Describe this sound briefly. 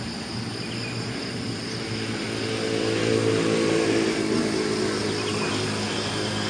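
Outdoor ambience: insects keep up a steady high drone while short bird chirps come now and then.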